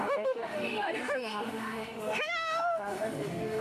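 Several people talking over one another in lively chatter, children's voices among them.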